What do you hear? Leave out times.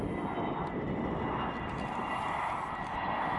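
Airbus A320neo airliner on final approach and flaring to land, its CFM LEAP-1A turbofans at low approach power: a steady loud rushing noise with high whining tones that slowly fall in pitch as it passes.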